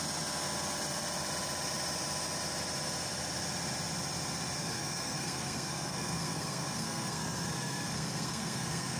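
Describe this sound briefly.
Electric locomotive standing at the platform with its equipment running, giving a steady hum and whir.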